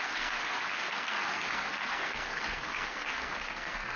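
Audience applauding, the clapping slowly fading toward the end.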